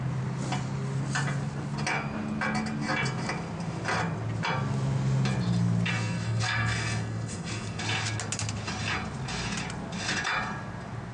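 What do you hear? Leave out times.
Ratchet, 22 mm socket and oxygen sensor clinking metal on metal as the downstream O2 sensor is unscrewed from the exhaust pipe.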